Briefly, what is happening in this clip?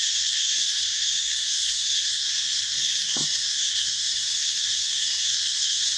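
Steady outdoor insect chorus, a constant high buzz that does not let up.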